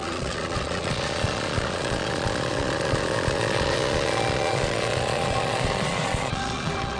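Small two-stroke bicycle engine running steadily under way, driving the motorized bicycle along.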